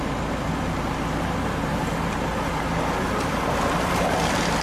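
Steady rushing road noise as a bunch of racing bicycles sweeps past, growing louder about three and a half seconds in as the riders round the corner close by.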